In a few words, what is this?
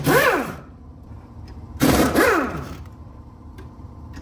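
impact wrench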